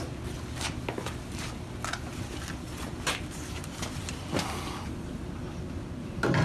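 Handling noise from a chrome tail light bezel being picked up and fitted into a sheet-metal tail panel: about half a dozen light, scattered clicks and taps.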